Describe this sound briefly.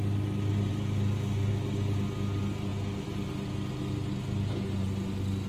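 Engine of a commercial Bobcat zero-turn mower running steadily, a constant low hum with a slight pulsing in level.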